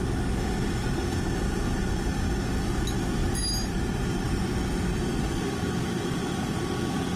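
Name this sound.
oil burner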